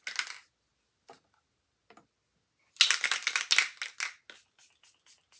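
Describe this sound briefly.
Clicking and rattling of makeup containers and tools being picked up, opened and set down, in three busy spells of clatter.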